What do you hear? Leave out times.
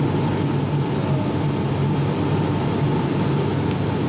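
Cabin noise of an ATR 72-500's Pratt & Whitney PW127 turboprop engines and propellers shortly after takeoff: a loud, steady drone with a low propeller hum.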